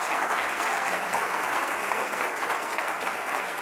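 Audience applauding, many hands clapping at once in a dense, even patter.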